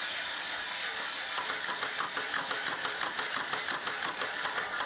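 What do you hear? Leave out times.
Mechanical power hammer running and striking a red-hot steel cleaver blank in rapid, even blows.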